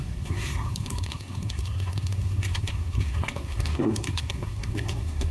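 Chickens in kill cones scuffling faintly as they bleed out: light scattered scratches and clicks over a low steady hum.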